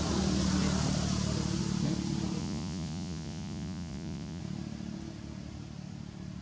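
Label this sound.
vehicle engine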